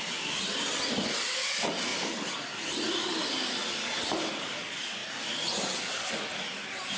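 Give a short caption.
Radio-controlled monster trucks running on a concrete floor: a steady mix of motor and tyre noise with a strong hiss.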